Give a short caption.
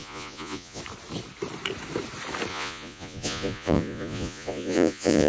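Irregular footsteps and handling knocks on snowy, leaf-littered ground.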